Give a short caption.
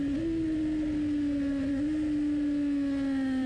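Suzuki GSX-R750 SRAD's inline-four engine with an aftermarket exhaust, heard onboard at full throttle around a track.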